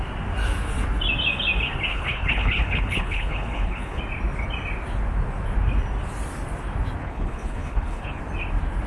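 A songbird gives a quick run of repeated chirps for a few seconds, starting about a second in, over a steady low rumble of background noise.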